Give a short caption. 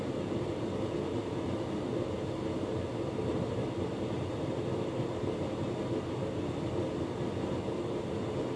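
Hotpoint Ultima S-Line tumble dryer running with a full load: a steady hum of the motor and fan as the drum turns.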